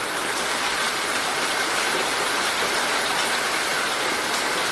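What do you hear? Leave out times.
Moderate rain falling steadily: an even hiss with faint drop ticks here and there.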